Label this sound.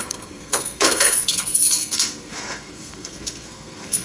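metal chain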